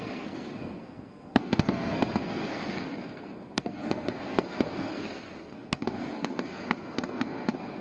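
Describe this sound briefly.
Fireworks going off in a continuous barrage: many sharp bangs over a dense, steady din.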